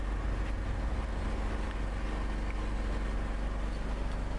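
An engine running steadily at an even speed: a loud, unbroken low drone.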